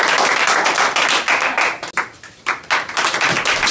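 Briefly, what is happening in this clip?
A small group of students clapping, fast and uneven.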